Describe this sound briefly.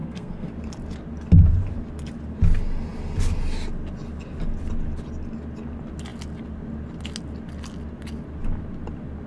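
Chewing and biting into fried chicken close to the microphone.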